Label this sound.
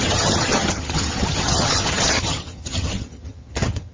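plastic bag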